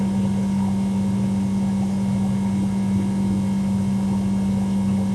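Steady low electrical hum in otherwise quiet room tone, with no distinct events.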